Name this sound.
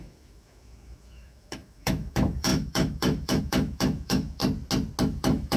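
mallet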